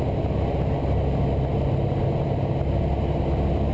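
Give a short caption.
Aircraft engine drone and airflow noise heard inside the cockpit on a landing approach.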